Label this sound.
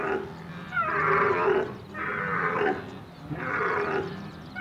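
cow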